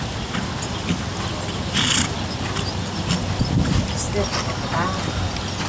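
Horse trotting on a sand dressage arena, its hoofbeats soft and muffled, with two short breathy snorts about two seconds apart, one at the start and one a little after one and a half seconds in.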